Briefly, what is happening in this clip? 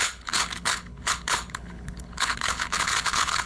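Fangshi XingYu 2x2 speedcube being turned fast during a solve: its plastic layers click and clack in rapid bursts with short pauses between.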